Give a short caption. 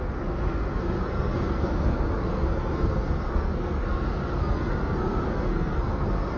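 Car driving at road speed: steady tyre and road rumble.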